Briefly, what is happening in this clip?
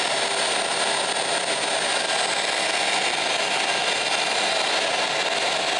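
CNC router spindle milling MDF: a steady machine noise with several thin, constant whining tones running through, unbroken.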